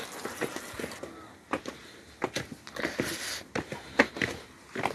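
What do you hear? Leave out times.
Footsteps walking down a stone path strewn with dry leaves: a series of soft, irregular taps and scuffs.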